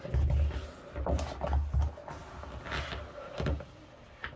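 A coloring book being pressed flat by hands to break in its spine: soft paper rustles and rubbing, with a few low thumps as the pages are pushed down.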